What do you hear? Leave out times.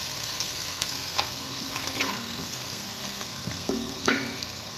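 Sliced onions and green chillies sizzling in hot ghee and oil in a large metal pot, the first frying for a biryani masala.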